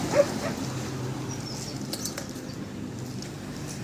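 A plastic bag rustling and crinkling as a puppy tugs and noses at it, with a brief sharp chirp about half a second in.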